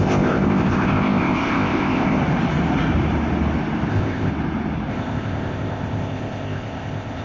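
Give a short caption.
CR4000 tram passing close by on street track.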